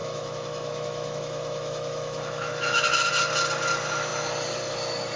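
JET bandsaw running with a steady motor hum while a small turned wooden box is fed into the blade to cut out a drawer. About two and a half seconds in, the blade bites into the wood and the cutting grows louder and hissier for a second or so, then eases back to the running hum.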